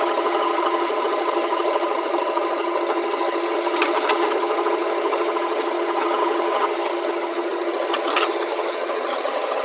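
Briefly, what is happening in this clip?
Diesel engine of a JCB 3DX backhoe loader running steadily under hydraulic load while its backhoe arm digs and swings earth into a tractor trolley, with a rattle.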